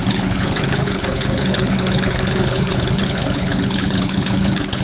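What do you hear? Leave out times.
Customised Kawasaki Z1 900 Super Four's air-cooled inline-four engine idling steadily, with no revving.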